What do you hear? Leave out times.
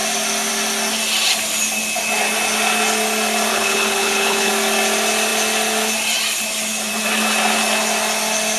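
Electric motors of a homemade gyroscopic inertial thruster running through drive cycles.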